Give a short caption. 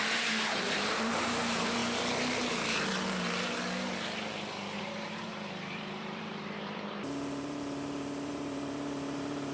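Turbocharged diesel drag-racing trucks running hard.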